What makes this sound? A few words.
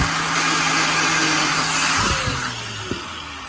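power tool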